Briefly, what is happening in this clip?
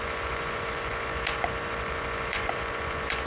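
Plastic keypad buttons on a handheld formaldehyde gas detector clicking as they are pressed, about five presses, most heard as a quick double click of press and release, over a faint steady hum.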